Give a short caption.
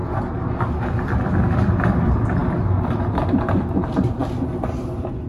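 Skateboard wheels rolling across a parquet wood floor with a cat riding the board.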